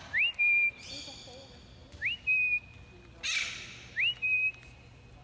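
A person whistling a recall call to a free-flying pet bird: three identical whistles, each a quick upward slide into a held steady note, about two seconds apart. A short burst of noise comes about three seconds in.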